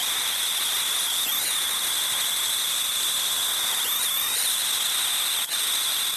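A machine's steady high-pitched whine over a constant hiss, dipping briefly about every two and a half seconds, with a couple of faint clicks before it cuts off suddenly near the end.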